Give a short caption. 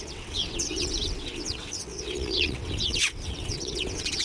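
A flock of house sparrows chirping, many at once, in a dense unbroken chatter of short, quick notes as they crowd a hand to feed.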